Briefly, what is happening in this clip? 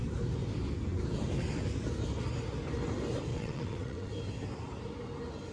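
Double-stack container well cars of a CSX intermodal freight train rolling past: a loud, steady rumble of steel wheels on the rails.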